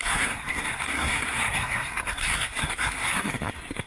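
Wind on a GoPro's microphone over the low rumble of a boat under way, with a sharp knock from the camera being handled just after the start.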